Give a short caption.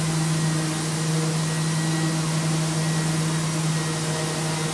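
Electric orbital sander and its Festool dust extractor running steadily while sanding compressed charcoal off a wall: a constant hum with a steady hiss.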